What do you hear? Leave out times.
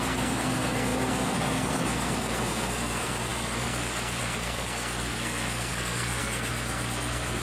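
A steady low motor hum under a hiss of splashing water from an aerating pond fountain.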